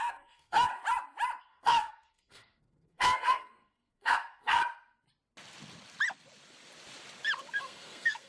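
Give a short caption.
Small dogs barking.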